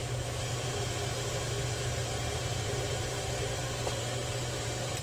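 A machine running with a steady low electric hum and an even hiss, which stops suddenly with a click near the end.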